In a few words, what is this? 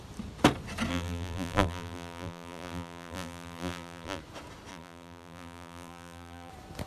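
honeybees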